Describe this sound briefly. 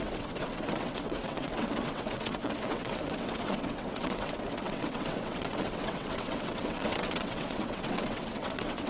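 Steady rain on a window pane, a continuous patter with many small taps of drops on the glass.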